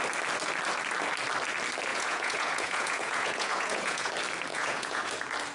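Audience applauding: many hands clapping in a dense patter, thinning out near the end.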